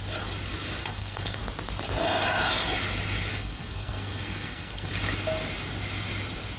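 A person chewing chicken close to a microphone: a run of soft wet mouth clicks about a second in, then heavy breaths through the nose about two seconds in and twice more later, over a steady low electrical hum.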